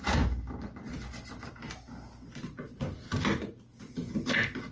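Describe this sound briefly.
Hand chisel paring wood out of a cavity in a bass guitar body: short scraping cuts at irregular intervals.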